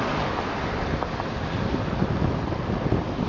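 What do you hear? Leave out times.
Wind rushing over the microphone of a moving car, a steady noise with a low rumble.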